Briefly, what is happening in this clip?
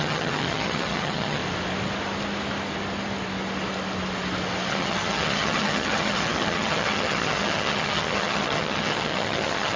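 Distant jet ski engine droning at a steady pitch as it tows a water skier, the pitch stepping up or down slightly a few times. Wind and surf hiss underneath.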